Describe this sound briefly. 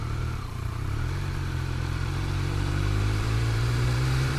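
Triumph Speed Triple 1200 RS's 1160 cc inline-three engine, heard from the rider's seat while riding at low speed.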